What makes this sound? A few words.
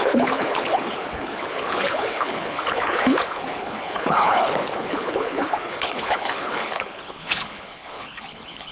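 kayak paddle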